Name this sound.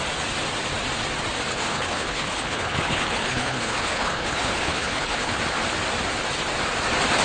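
rain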